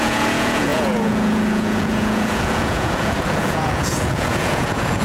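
Car engine and road noise heard from inside the cabin as the car speeds up. The engine hum steps down in pitch about half a second in, then holds steady before fading into the road and wind noise.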